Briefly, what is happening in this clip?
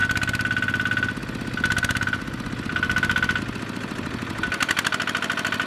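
Kubota ZT155 single-cylinder diesel engine of a two-wheel walking tractor running steadily while it hauls a trailer loaded with rice sacks. A high steady whine comes and goes over the engine's rumble.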